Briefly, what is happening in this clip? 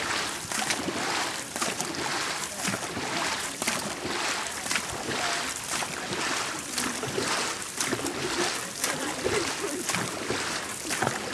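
Dragon boat paddles striking and pulling through the water in unison, a steady rhythm of splashes over the continuous rush of water past the hull.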